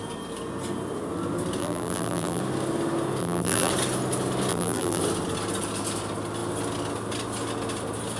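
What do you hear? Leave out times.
Cummins Westport ISL-G natural-gas engine of a New Flyer XN40 transit bus, heard from inside near the rear. Its note rises as the bus pulls away and accelerates, holds steady.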